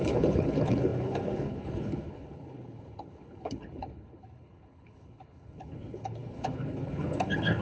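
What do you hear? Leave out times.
Toyota FJ40 Land Cruiser's engine heard from inside the cabin, driven hard.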